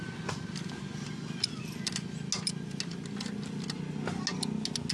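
Metal tools clinking against the clutch housing of a Piaggio Ape diesel three-wheeler: about ten sharp, irregular clicks, the loudest about four and a half seconds in. A steady low rumble runs underneath.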